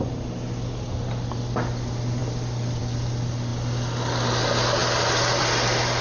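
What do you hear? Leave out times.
Food sizzling in hot skillets.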